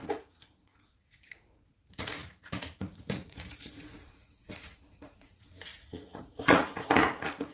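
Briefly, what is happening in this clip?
A tarot deck being shuffled by hand.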